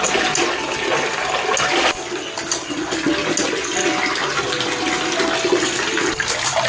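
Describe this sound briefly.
Tap water running and splashing into a plastic basin while leafy greens are swished and lifted in the water by hand.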